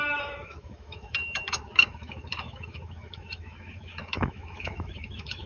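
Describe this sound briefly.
Sharp metallic clicks and clinks of steel steering parts and tools knocking together while a replacement spindle and tie-rod end are fitted to the harvester. They come irregularly, some with a short ring.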